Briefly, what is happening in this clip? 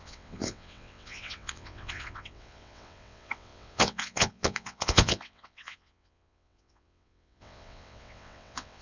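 Car tyre slowly crushing small plastic bags of coloured gel and plastic-wrapped packets of modelling clay against asphalt.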